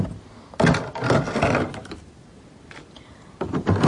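Thin plastic packaging tray being handled: a few short crinkles and taps of plastic, with quiet gaps between.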